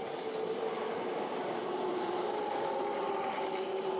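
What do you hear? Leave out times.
Tokyo Metro 10000 series electric train braking as it pulls into a station: the VVVF-inverter traction motor whine falls steadily in pitch as it slows, over steady wheel-on-rail running noise.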